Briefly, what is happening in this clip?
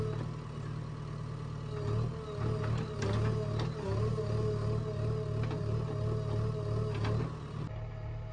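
JCB 3DX backhoe loader's diesel engine running under load as the backhoe digs into a dung heap, with a wavering whine that rises and falls as the arm works. A few sharp knocks.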